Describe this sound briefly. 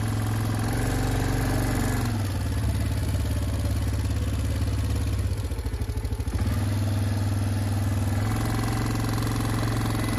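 Farm motorcycle's engine running at low speed while herding sheep, its note rising and falling several times as the throttle is opened and eased off.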